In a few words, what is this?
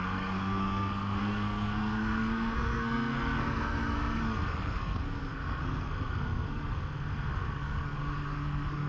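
snowmobile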